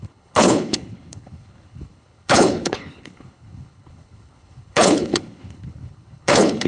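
Four single shots from an AR-15 rifle in 5.56, spaced about one and a half to two and a half seconds apart. Each is a sharp crack that dies away over about half a second, with a fainter click soon after.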